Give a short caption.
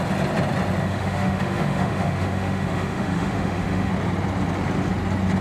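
Rice combine harvester running: a steady engine drone with a low, slightly wavering hum and a wide mechanical rush over it.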